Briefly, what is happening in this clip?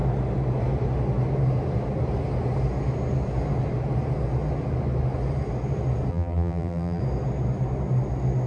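Running noise of a Singapore MRT Circle Line train heard from inside the carriage: a steady low rumble.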